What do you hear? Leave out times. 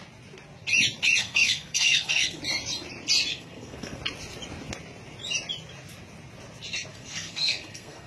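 A flock of small parrots, chiefly sun conures with lovebirds and budgerigars, calling and squawking in short, sharp, high-pitched screeches.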